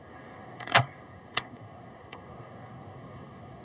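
Break-action shotgun being handled and loaded: a few short metallic clicks, the loudest about a second in, typical of cartridges going into the chambers and the breech being closed.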